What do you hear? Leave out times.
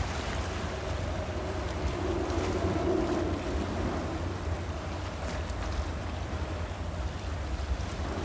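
Wind buffeting the microphone as a steady low rumble, over a continuous rushing wash of sea water.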